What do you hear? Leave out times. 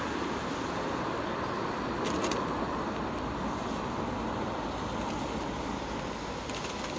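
Steady outdoor background noise, an even rushing hiss with no clear source, broken by a few faint clicks.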